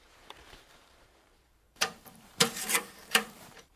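A mailbox handled: the letter goes in quietly, then a few sharp clacks about halfway through as the lid is shut and the flag is flipped up.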